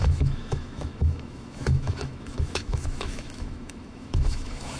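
Irregular knocks and taps of things being handled on a tabletop: a quick cluster of thumps at the start, a sharper click about two seconds in, lighter clicks after it, and another thump near the end.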